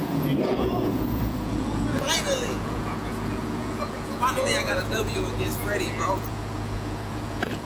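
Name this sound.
car engine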